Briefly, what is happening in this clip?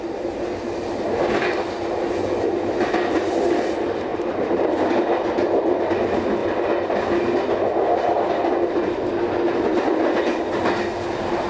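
Amtrak passenger train running along the track, heard from its rear car: a steady rumble of wheels on rail with a steady hum, and now and then a sharp click as the wheels cross rail joints and switches.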